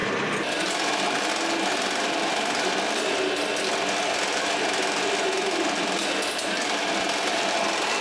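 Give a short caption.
Plate rolling machine bending a steel strip into a ring: a steady mechanical clatter of turning rolls and rattling metal, with frequent small clicks and knocks.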